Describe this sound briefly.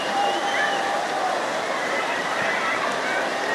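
Pond fountain jets splashing into the water, a steady rush, with scattered distant voices of children and adults over it.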